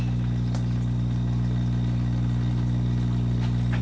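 A steady low hum at one unchanging pitch, with a few even overtones, running without change.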